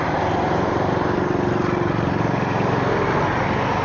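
Small motorbike engine running steadily at low speed, with road traffic behind it. The engine note swells a little about two seconds in.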